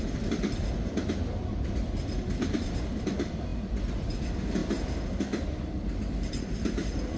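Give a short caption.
Autorack cars of a Norfolk Southern manifest freight train rolling past: a steady wheel-and-rail rumble with repeated clickety-clack as the wheels strike the rail joints.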